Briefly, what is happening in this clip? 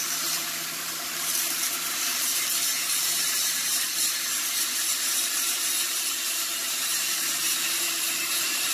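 Shielded metal arc (stick) welding: the electrode's arc crackling and hissing steadily, easing off briefly a few times, over a steady low hum.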